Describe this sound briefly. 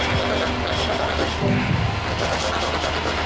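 A knife sawing horizontally through a thick baked pancake: faint, irregular scratchy rasping strokes as the blade cuts the crust and crumb.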